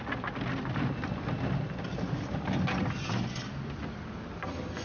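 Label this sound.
street noise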